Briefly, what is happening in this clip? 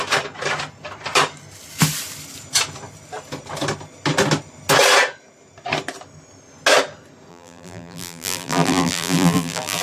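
Clear plastic bag crinkling and rustling as raw shrimp are handled in it, with clicks, knocks and clatter from a cutting board and plastic tray in a stainless kitchen sink.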